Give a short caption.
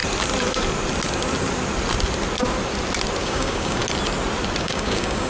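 Honey bees buzzing steadily around the hive, with a handful of sharp, irregular clicks.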